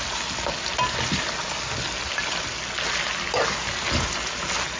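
Pork pieces sizzling as they brown and caramelize in a metal pot, with a metal spoon scraping through them and clinking sharply against the pot a few times as they are stirred.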